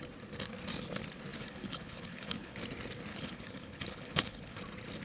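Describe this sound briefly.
Plastic LEGO train running along plastic LEGO track, its wheels rattling and clicking over the rails and joints with a faint steady hum from the train motor, heard close up from on board.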